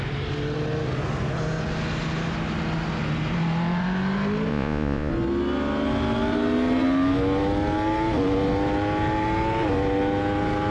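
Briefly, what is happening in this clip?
Yamaha YZF-R1 inline-four sport-bike engine at racing speed: it pulls hard through several quick upshifts.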